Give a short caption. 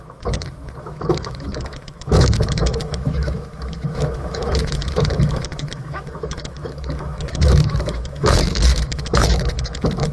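Sea water rushing and splashing against an outrigger canoe's hull as the crew paddles hard, over a heavy low rumble.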